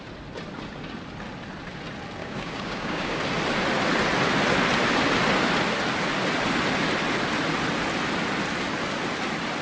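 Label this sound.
crowd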